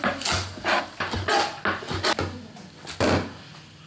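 Kitchen knife chopping a bunch of garlic chives against a plastic cutting board: a run of sharp knocks, roughly two a second, that stops about three seconds in.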